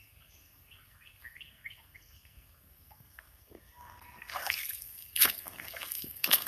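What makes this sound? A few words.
footsteps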